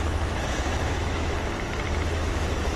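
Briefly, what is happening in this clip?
Robinson R44 helicopter running steadily with its rotor turning, a low pulsing rotor thrum under a steady engine and rotor drone.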